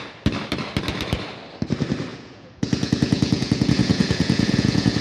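Blank gunfire from WWII reenactment weapons: several scattered single shots and short bursts, then from just under three seconds in a long, rapid automatic burst of about two and a half seconds, the loudest part.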